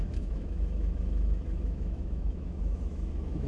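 Steady low engine rumble and road noise of a ZiL520 camper (Toyota Camroad chassis) rolling slowly forward, heard from inside the vehicle.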